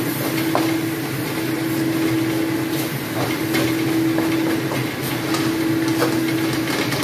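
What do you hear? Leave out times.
A wooden spatula scraping and knocking against a stainless-steel wok as loofah and egg are stir-fried, with scattered light clicks. Under it runs a loud, steady mechanical hum with a constant pitched tone.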